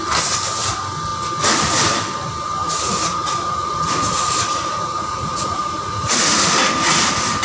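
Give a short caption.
Stick welding on a steel gate frame.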